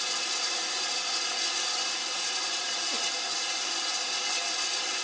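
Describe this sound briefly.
Steady hiss of escaping steam from a standing BR Standard Class 5 4-6-0 steam locomotive, No. 73082, with a constant tone-laden rush that neither rises nor falls.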